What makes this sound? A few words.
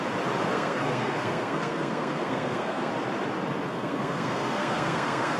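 river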